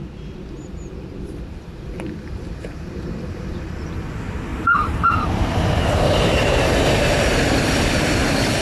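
Red Rhaetian Railway passenger train approaching and passing: two short horn toots about four and a half seconds in, the loudest sounds, then a rising rush and rumble of wheels on rail as the coaches go by close up, beginning to fade near the end.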